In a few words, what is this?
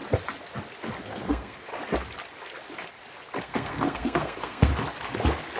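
swimming splashes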